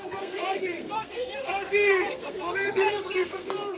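Many children's voices shouting and calling out at once across a football pitch, high-pitched and overlapping, loudest about halfway through.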